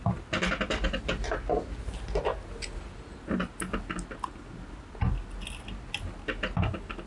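Small screwdriver and wire ends clicking and scraping against the plastic screw-terminal block of a relay board, quick clusters of clicks at first, then scattered ones, with two louder knocks in the second half.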